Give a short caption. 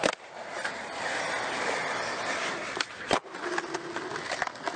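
Skateboard wheels rolling over asphalt, a steady gritty noise. Several sharp clacks come through it as the tail pops and the board lands during tricks.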